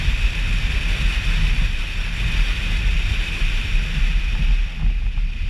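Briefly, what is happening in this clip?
Wind rushing over the microphone of a camera mounted outside a moving car, a steady loud rush with low buffeting rumble underneath.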